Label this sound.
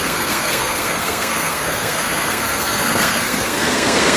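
river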